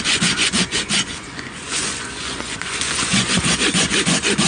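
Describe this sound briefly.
Silky Gomboy folding pruning saw cutting through a hard, dense hornbeam log in rapid, even strokes.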